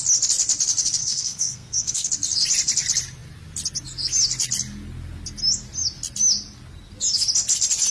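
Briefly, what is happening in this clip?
Scarlet-headed flowerpecker (cit kemade) calls.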